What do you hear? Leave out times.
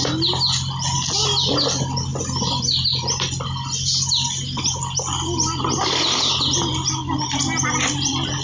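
Small birds chirping in quick, repeated short calls, over a faint steady low hum, with a few brief rustles as the flat plastic hose is handled.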